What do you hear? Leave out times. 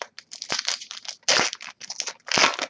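A trading card pack's foil wrapper being torn open and crinkled by hand, a quick run of crackles with a few louder tears.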